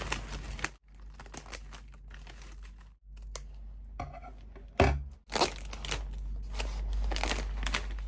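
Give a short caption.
Plastic bouquet wrapping crinkling and rustling as it is handled and cut open, in several stretches broken by abrupt stops.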